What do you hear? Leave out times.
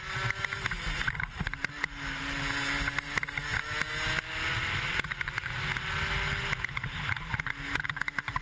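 125cc two-stroke racing kart engine at speed, its revs climbing steadily along a long straight.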